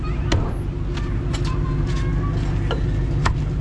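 Heavy meat cleaver chopping roast meat on a thick round wooden chopping block: about seven sharp chops at an uneven pace, roughly every half second. Street traffic rumbles steadily behind.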